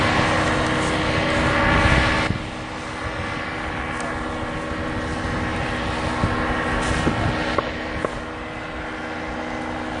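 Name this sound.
paramotor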